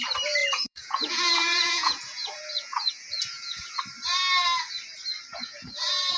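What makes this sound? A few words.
goat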